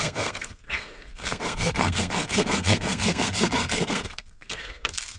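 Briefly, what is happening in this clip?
Hand saw cutting through a wooden branch in quick, rhythmic back-and-forth strokes.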